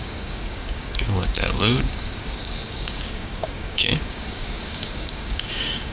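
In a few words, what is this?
mouse click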